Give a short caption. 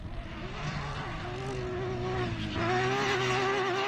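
Off-road rally cars' engines revving hard at competition speed. First a buggy's engine wavers up and down as it slides through mud.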